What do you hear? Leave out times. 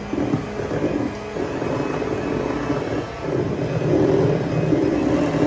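Electric hand mixer running, its beaters whirring through cake batter in a stainless steel bowl.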